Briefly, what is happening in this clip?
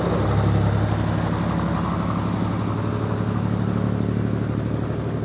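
Diesel suburban railcar's engine running as the railcar draws away. Its steady low note fades gradually as it recedes.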